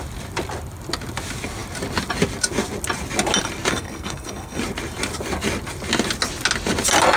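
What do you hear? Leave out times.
Hands pushing wires through a rubber grommet in a car's firewall: scattered light clicks and rustling.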